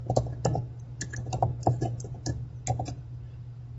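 Computer keyboard typing: faint, irregular keystrokes, roughly four a second, over a low steady hum.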